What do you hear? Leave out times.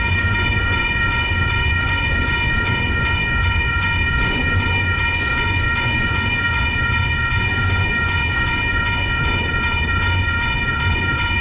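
Double-stack intermodal well cars rolling past on the rails: a steady low rumble of wheels on track, with a continuous high-pitched whine held over it the whole time and a few faint clacks.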